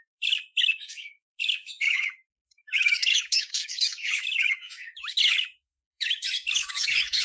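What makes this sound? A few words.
budgerigar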